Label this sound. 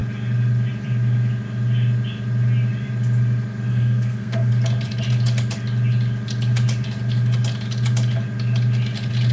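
hum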